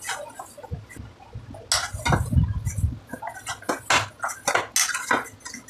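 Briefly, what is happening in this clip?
Hands kneading soft semolina dough in a metal bowl.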